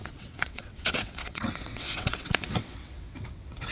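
Baseball trading cards handled by hand: quiet rustling and scattered light clicks and taps of card stock, with a slightly longer rustle about two seconds in.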